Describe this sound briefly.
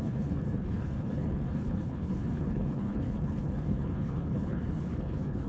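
Steady cabin noise of an Airbus A320-214 climbing after takeoff, heard from inside the cabin over the wing: its two CFM56-5 turbofan engines at climb power and the rushing airflow, with a steady tone under the noise.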